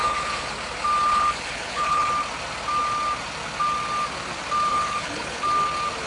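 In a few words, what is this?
backup alarm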